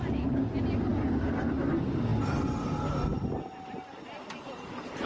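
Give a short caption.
Green Perley Thomas St. Charles streetcar rumbling along the rails as it pulls up to the stop.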